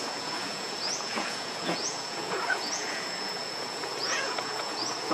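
Steady high-pitched insect drone with a short rising chirp repeated about once a second.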